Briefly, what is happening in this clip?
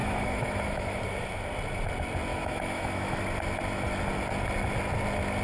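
Motorcycle engine running steadily while riding a gravel road, its pitch dipping and climbing again a few times with throttle and gear changes. Scattered sharp clicks and knocks come from the rough surface.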